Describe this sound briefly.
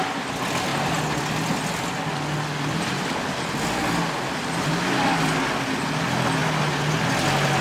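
UAZ off-roader's engine running, its pitch rising and falling as the driver works the throttle crawling through a shallow rocky river, with water splashing around the wheels.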